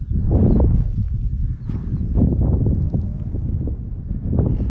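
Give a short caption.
Wind noise on the microphone, a steady low rumble, with footsteps tramping through rough, tussocky moorland grass.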